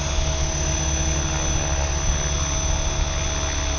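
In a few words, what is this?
RC helicopter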